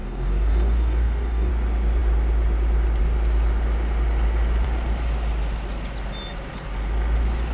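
Jeep driving slowly on a gravel road: a steady low engine drone and rumble of the moving vehicle.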